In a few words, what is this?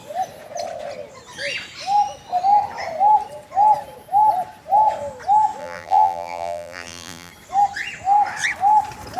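bird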